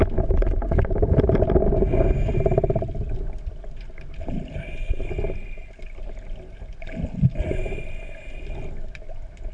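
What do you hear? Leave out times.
Underwater sound picked up by a camera housing in shallow, wave-stirred water: a steady low rumble and gurgle of surge with many small knocks.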